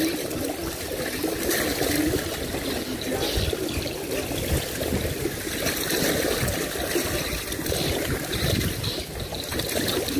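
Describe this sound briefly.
Water lapping and trickling, an irregular choppy splashing with no steady tone.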